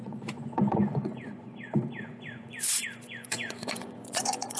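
Bottle opener prying the metal crown cap off a glass beer bottle. A quick run of short scraping squeaks comes first, then a brief hiss about three seconds in and several sharp metal clicks.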